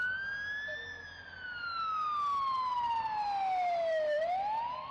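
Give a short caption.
Fire truck siren wailing.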